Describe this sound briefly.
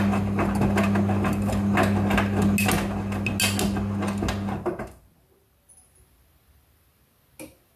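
Midea front-loading washing machine's drum tumbling wet laundry in the wash stage: a steady motor hum with irregular clicks and knocks of clothes and water dropping inside the drum.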